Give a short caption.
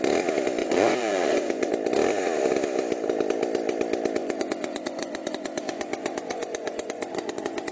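Gas chainsaw engine running loudly, idling and revved up and down several times, its pitch sweeping up and falling back in quick bursts.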